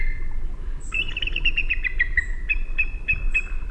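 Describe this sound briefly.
Birds singing and calling.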